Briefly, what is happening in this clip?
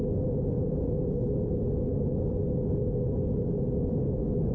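Steady cabin noise of an Airbus A321neo in flight, heard from a window seat beside the wing engine: a constant low rush of engine and airflow with a steady hum mixed in.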